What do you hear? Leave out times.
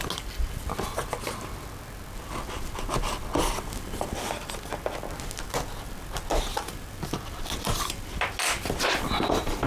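A small blade slitting the seal on a cardboard product box, heard as scattered light scrapes and clicks.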